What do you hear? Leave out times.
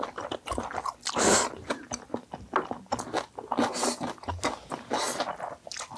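Two people eating seasoned fried chicken and jjapaghetti noodles, a steady run of close chewing and biting sounds. Several louder bursts stand out.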